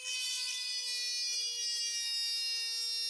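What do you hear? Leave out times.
Dremel rotary tool with a drill bit running at high speed with a steady, high whine as it cuts into the plastic valve cover around an old spark plug tube gasket.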